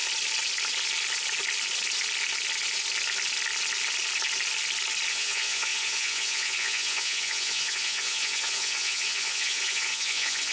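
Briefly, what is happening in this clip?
Beef roast searing in hot oil in an Instant Pot on sauté mode: a steady sizzle.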